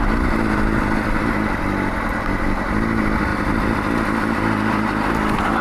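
Honda CBR600RR inline-four engine running steadily at low revs as the bike rolls slowly along.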